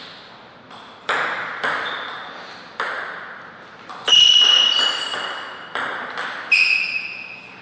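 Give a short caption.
Table tennis ball clicking back and forth off the paddles and the table in several quick rallies, each run of hits separated by a short pause between points.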